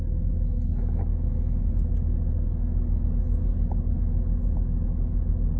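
Steady low rumble and hum of a halted diesel passenger train, heard from inside the carriage with its engine idling.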